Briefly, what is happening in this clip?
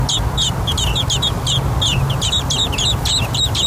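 American robin nestlings begging.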